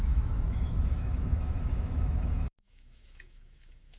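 Low, steady rumble of road noise inside a moving car's cabin, cutting off suddenly about two-thirds in. What follows is much quieter open-air sound with a few faint clicks.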